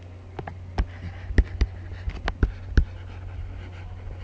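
Irregular sharp clicks and taps of a pen stylus on a tablet as words are handwritten, over a steady low hum.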